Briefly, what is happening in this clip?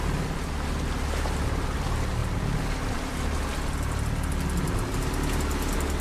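Motorboat engine running steadily while the boat is under way, a low rumble with rushing water and wind noise over it.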